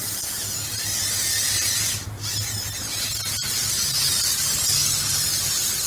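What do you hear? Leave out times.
Electric drive motors and gearing of a radio-controlled skid steer whining as it drives over dirt, cutting out briefly about half a dozen times as it stops and starts.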